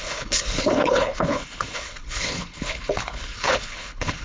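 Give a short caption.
Thin wooden rolling pin working flatbread dough on a round wooden board: repeated rubbing strokes broken by many sharp wooden knocks and clacks.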